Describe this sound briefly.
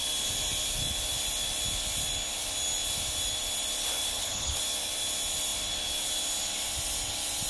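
A small electric motor, like a power tool's, whining steadily at a high pitch.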